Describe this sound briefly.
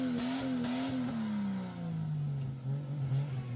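Jeep Cherokee XJ engine revved hard and held at high revs several times, dropping back between pushes, with its mud tyres spinning and slinging mud as it tries to climb out of a deep mud hole where it is stuck.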